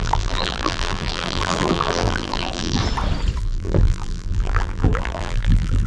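Kayak paddling: paddle blades dipping into the river and water splashing and dripping around the boat, with a low rumble underneath that grows louder near the end.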